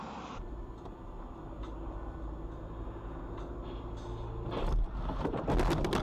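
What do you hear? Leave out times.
Car collision.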